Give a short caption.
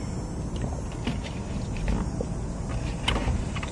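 Light clicks and rustles of objects being handled.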